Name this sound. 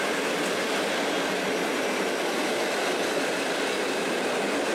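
train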